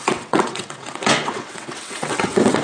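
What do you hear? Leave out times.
Cardboard box being unpacked by hand: packing tape cut and torn off, cardboard flaps pulled open, and packing material crinkling, in irregular rustles, tears and a few sharp snaps.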